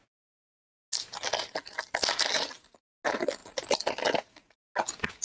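Silver foil pack of Topps Chrome Cosmic trading cards crinkling and being torn open by hand, in three bursts of crackling with short gaps between.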